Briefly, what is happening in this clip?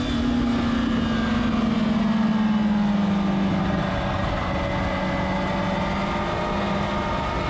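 Sport motorcycle's engine heard on board while lapping a race circuit, its pitch rising and falling with throttle and gear changes through the corners.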